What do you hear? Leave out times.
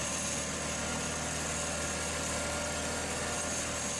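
John Deere 318 garden tractor's two-cylinder Onan engine running steadily while the tractor pushes snow with its front blade.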